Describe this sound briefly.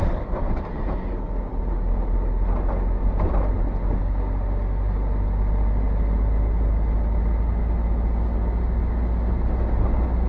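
Low, steady rumble of a vehicle's engine and tyres heard from inside the cab while driving.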